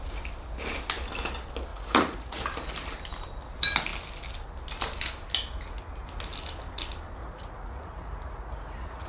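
Footsteps crunching on scattered debris, with irregular crunches and clinks and two sharper knocks about two and four seconds in.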